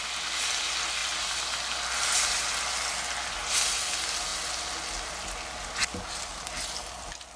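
Marinated beef bulgogi sizzling in its sauce in a nonstick frying pan while two silicone spatulas stir and turn it, with an occasional knock of a spatula on the pan. The sizzle eases off a little near the end.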